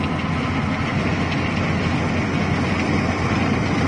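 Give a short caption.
Yanmar AW82V combine harvester's diesel engine and threshing machinery running steadily as it cuts rice, growing gradually louder as the machine draws near.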